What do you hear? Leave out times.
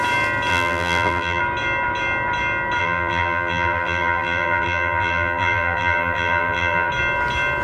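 Railroad grade-crossing warning bell ringing in a rapid, even rhythm, signalling an approaching train.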